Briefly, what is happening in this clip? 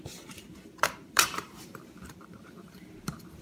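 Plastic toy race-track launcher set being worked by hand.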